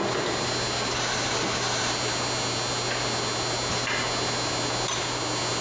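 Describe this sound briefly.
Automated engine-rack storage buffer machinery running: a steady electrical hum under scattered clicks and clunks as the lift carriage and racks move.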